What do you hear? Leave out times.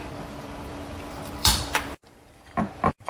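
Silicone pop-it fidget toy, frozen beforehand, popping as a finger presses its bubbles one after another. Irregular sharp pops come singly and in quick clusters.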